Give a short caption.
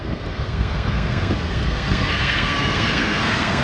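Airbus A380's four jet engines at takeoff thrust as the airliner lifts off and climbs away.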